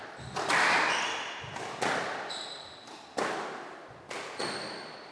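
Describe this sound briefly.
Squash rally.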